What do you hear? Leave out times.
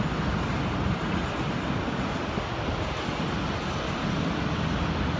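Airport apron noise: a steady rumble of aircraft engines and ground equipment.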